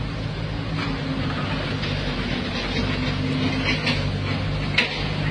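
Engines of a skid-steer loader and an asphalt paver running steadily, with a few short scrapes and one sharp knock about four and a half seconds in.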